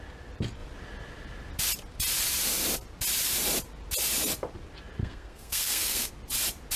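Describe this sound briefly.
Airbrush spraying paint in on-off bursts of hiss as the trigger is pressed and released, laying light coats.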